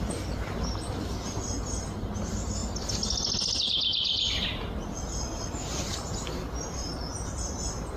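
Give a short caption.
Birds chirping and calling.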